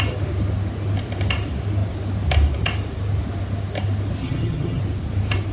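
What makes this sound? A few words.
hand tools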